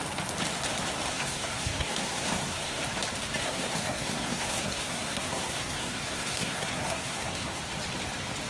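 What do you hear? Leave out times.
Heavy rain falling steadily in a downpour, an even hiss with scattered sharp ticks of drops striking close by.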